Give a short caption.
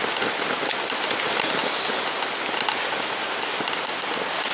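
Wood crackling as it burns in a small woodgas camp stove: scattered sharp pops and snaps.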